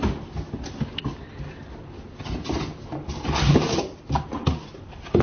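Cardboard box being handled and opened: scattered knocks and scrapes, with a louder rustling scrape about three and a half seconds in.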